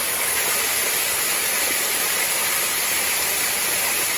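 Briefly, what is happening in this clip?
Steady rushing of a small mountain stream's cascades pouring over and sliding down rock. The tone changes a few times.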